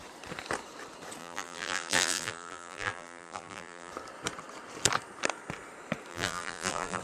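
Freeze-dried meal pouch being torn open across its tear notch and then pulled open: a run of plastic crackles and rustles, with a longer, louder rip about two seconds in.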